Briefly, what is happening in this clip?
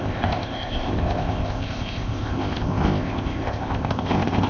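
City street traffic.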